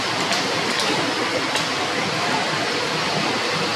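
Steady rain falling on forest foliage: an even hiss with a few faint ticks in the first two seconds.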